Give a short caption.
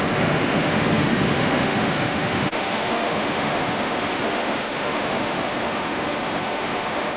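Ocean surf on a beach mixed with wind on the microphone.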